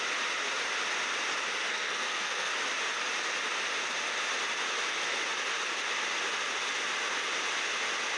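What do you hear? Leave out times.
Chinda Falls, a wide waterfall of many strands pouring over a rock ledge into a pool: a steady, even rush of falling water.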